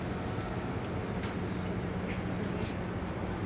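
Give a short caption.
Steady low hum and rushing noise of a cruise ship's engines and machinery, with a few faint ticks.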